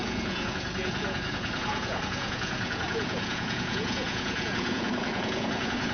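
Engine of a walk-behind double-drum roller compactor running steadily, growing louder just after the start.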